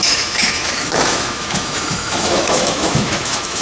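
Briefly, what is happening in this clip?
Hoofbeats of a horse moving loose at trot and canter on arena sand footing.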